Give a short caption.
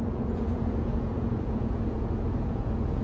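Cabin sound of a Mercedes-Benz Citaro O530G articulated bus under way: a steady engine and road rumble, with the engine's tone shifting slowly as it drives, and a few faint clicks.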